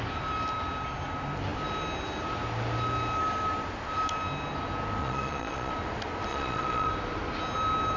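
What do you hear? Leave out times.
Diesel locomotives of an Adirondack Scenic Railroad passenger train running with a low engine rumble.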